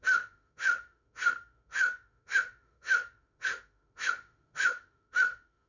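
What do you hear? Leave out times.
Powerful breath of fire through an O-shaped mouth.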